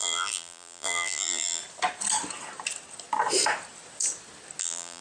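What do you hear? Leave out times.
Chopsticks tapping and clinking against ceramic bowls and plates at a dinner table: scattered light knocks.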